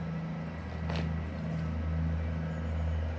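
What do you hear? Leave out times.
Large diesel engine idling with a steady low hum that swells and fades gently.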